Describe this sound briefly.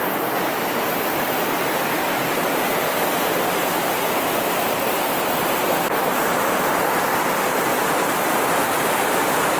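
A small rocky stream rushing and cascading over stones, giving a steady wash of running water.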